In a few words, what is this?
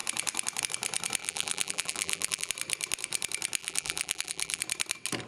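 wind-up toy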